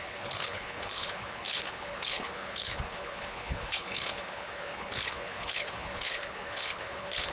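Ratcheting wrench clicking in short strokes, about two clicks a second, as connecting-rod cap bolts on a Chevy 454 big-block are snugged down by hand until they bottom out, not yet torqued. There is a low thud about halfway through.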